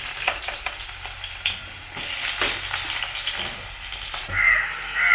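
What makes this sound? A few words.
frying pan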